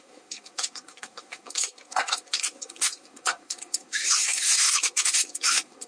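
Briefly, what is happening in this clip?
Tools and workshop items being handled: scattered clicks, knocks and rattles as cordless drills are picked up and set down on a wooden workbench.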